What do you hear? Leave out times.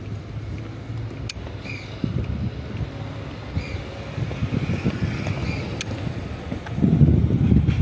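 Footsteps of a woman walking close past, with a few faint scuffs and clicks over a low, steady outdoor hum.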